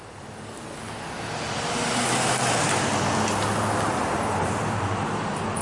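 Street traffic: car tyre and engine noise that swells over the first two seconds, with a steady low engine hum, then holds steady.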